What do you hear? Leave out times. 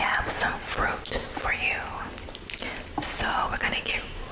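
Soft whispering close to the microphone, broken by many sharp wet mouth clicks.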